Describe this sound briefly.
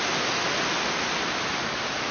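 Steady hiss of workshop room noise.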